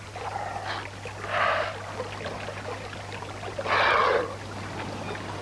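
Shallow rock-pool water splashing twice as a New Zealand sea lion pup moves its head and body through it, once about one and a half seconds in and again, louder, around four seconds. A steady low hum runs beneath.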